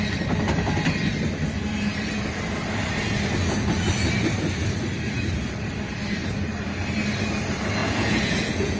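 Double-stack container well cars of a freight train rolling past close by: a steady rumble of steel wheels on rail, with a few sharp clacks and clanks.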